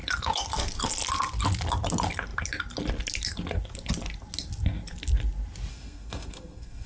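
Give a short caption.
Close-miked chewing of raw beef (yukhoe), a dense run of small moist clicks and squelches that comes and goes in bouts.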